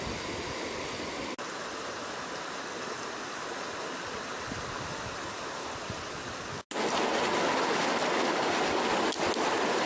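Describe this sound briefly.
River water rushing over rocks in small cascades.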